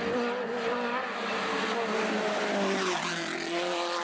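Rally car engine running hard as the car comes through a bend and passes close by. A rush of noise builds around two to three seconds in, then the engine note drops as it goes past.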